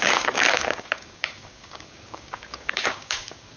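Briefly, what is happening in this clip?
Plastic snack packets crinkling as they are handled.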